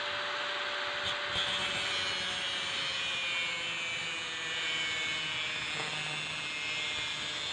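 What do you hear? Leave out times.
Angle grinder with a cutting disc cutting through metal stair-nosing trim.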